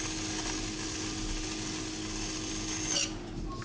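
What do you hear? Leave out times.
Metal knife blade scraping clay at the base of a pot turning on a potter's wheel.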